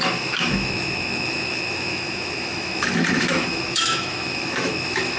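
Light metal-on-metal clicks and knocks as hot steel and tools are handled at a bench vise: a few single knocks and a short cluster of clicks, over a faint steady high whine.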